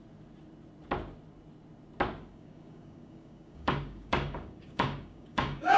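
A restroom door yanked by its metal pull handle, banging against its latch in six sharp thuds: two about a second apart, then four in quicker succession, as if it is stuck shut. A louder, harsher noise follows near the end.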